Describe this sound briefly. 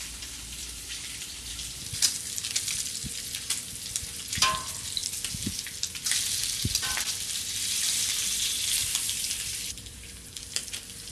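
Bacon sizzling on a Blackstone flat-top griddle, a steady hiss scattered with sharp pops and clicks.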